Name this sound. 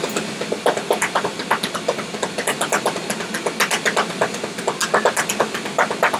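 hand patting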